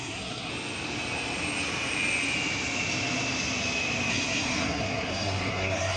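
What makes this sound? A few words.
metro train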